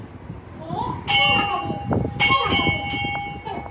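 Temple bell struck about four times, starting about a second in with the last three closer together, each stroke ringing on with several clear high tones, over low voices.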